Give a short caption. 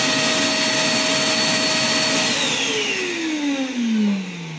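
Einhell shop vacuum's brushed universal motor running at full speed with a steady whine.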